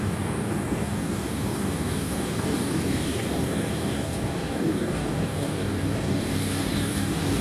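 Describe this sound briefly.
A nearby vehicle engine running steadily.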